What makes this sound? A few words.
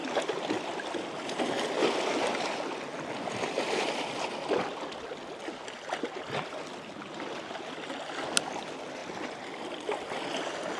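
waves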